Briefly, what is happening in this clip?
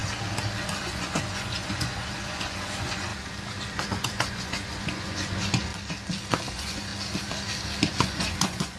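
Vegetables sizzling in a nonstick frying pan as they are stir-fried, with a spatula scraping and knocking against the pan many times.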